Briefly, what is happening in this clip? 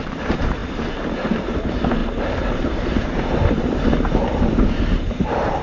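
Trek Slash 7 mountain bike riding down a rough dirt trail: a steady rumble of tyres over dirt and rocks with short knocks from the bike, and wind on the helmet camera's microphone.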